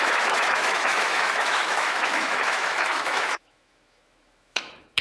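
Snooker audience applauding steadily, cut off suddenly about three and a half seconds in. Then near quiet and two sharp clicks of a snooker shot being played, a cue tip striking the cue ball and the ball striking another.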